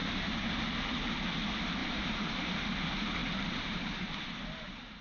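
Steady rush of a creek's running water, fading out near the end.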